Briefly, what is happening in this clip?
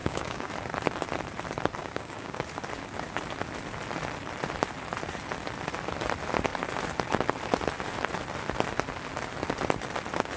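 Steady rain on a tent, heard from inside: a dense patter of drops hitting the tent fabric and its clear plastic window.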